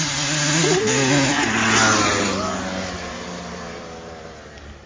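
Honda CR250 two-stroke single-cylinder dirt bike engine revving up and down as it rides past, then fading as it moves away.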